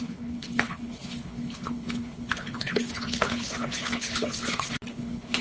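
Silicone spatula stirring a runny egg-and-butter batter in a glass mixing bowl: faint, soft wet sloshing and scraping with small irregular taps against the glass.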